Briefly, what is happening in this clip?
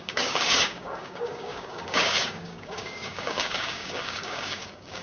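A sheet of paper torn by hand.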